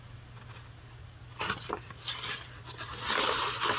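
An old paper letter being unfolded by hand: faint crinkling and rustling, a few soft rustles about halfway through, then louder paper crackling in the last second.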